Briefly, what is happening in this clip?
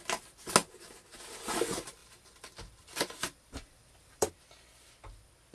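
A mail package being opened by hand: its packaging torn and crinkled in irregular rustling stretches, with a few sharp snaps along the way.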